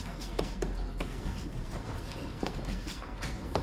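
Boxing-gym background: scattered knocks and taps at uneven intervals over a low steady hum.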